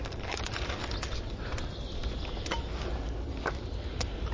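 A cloth food bag and a small camping pot being handled: soft rustling with a few scattered light clicks and knocks.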